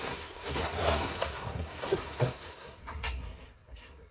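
A clear plastic bag rustling and crinkling as it is handled, dying away after about three seconds, followed by a few light knocks.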